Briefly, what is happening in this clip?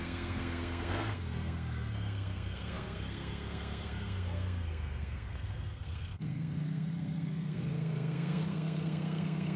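Honda Talon 1000R side-by-side's engine heard from the cockpit while driving off-road, its pitch rising and falling with the throttle.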